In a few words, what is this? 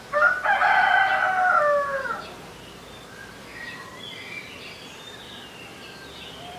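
rooster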